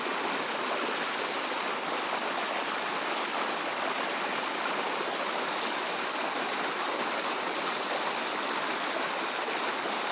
Bealtaine workshops with older people exploring the soundscape and landscape of the River Tolka as it flows through Griffith Park in Drumcondra, Dublin. Recordings were made through a series of walks along the river. The group reflected on these sounds through drawing and painting workshops in Drumcondra library beside the park